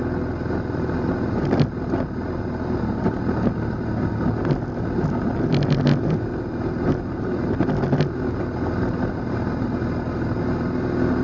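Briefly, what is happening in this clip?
Motorcycle engine running at steady revs while riding a rough gravel track, with a few sharp knocks from bumps in the road.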